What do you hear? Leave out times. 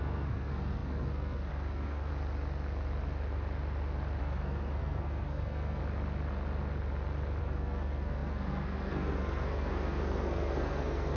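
Steady drone of a paramotor's engine and propeller under a paraglider wing, mixed with wind rushing over the microphone.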